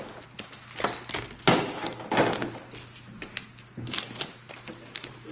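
Pokémon trading cards being handled on a wooden table: a stack of cards gathered up and set down, with scattered taps and clicks and a single thump about one and a half seconds in.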